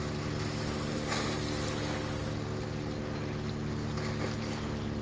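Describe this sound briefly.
Steady, even drone of a ship's diesel engine carried over the water, with wind and the wash of waves underneath.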